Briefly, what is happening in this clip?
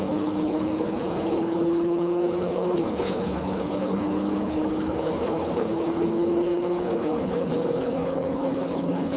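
Optare Solo bus's diesel engine heard from the passenger saloon while the bus is under way.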